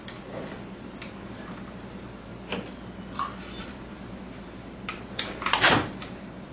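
Sharp clicks and snaps from a capacitor-discharge resistance welder with a parallel-electrode weld head, spot-welding copper motor wires to commutator tangs. The loudest cluster comes about five and a half seconds in, over a steady low hum.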